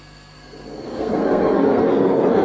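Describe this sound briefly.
Steady, loud engine-room noise of a large B&W two-stroke marine diesel engine running.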